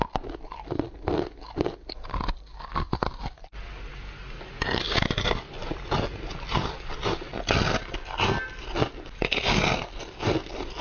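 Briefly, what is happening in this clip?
Close-miked biting and chewing of hard freezer frost: dense, crisp crunching with many crunches per bite.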